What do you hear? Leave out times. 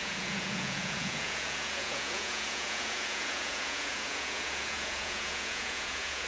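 High-pressure car-wash lance spraying water onto a car's body: a steady hiss, with a low hum underneath.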